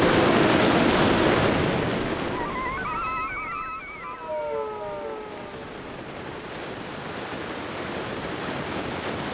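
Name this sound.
ocean surf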